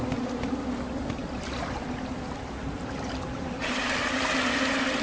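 Steady flowing-water noise with a low steady hum underneath; the hiss turns brighter about three and a half seconds in.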